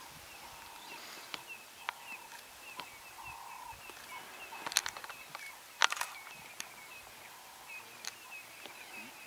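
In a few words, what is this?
camera shutter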